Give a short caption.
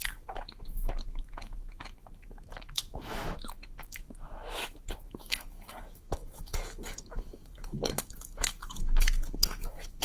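Close-miked biting and chewing of chocolate-filled bread: irregular wet mouth clicks and soft crunches.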